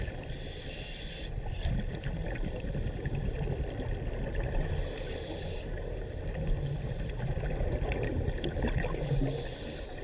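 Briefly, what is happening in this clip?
Scuba diver breathing through a regulator underwater, muffled through the camera housing.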